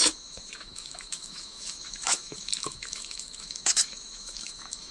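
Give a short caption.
Eating: chewing with scattered small clicks and taps, over a steady high-pitched tone.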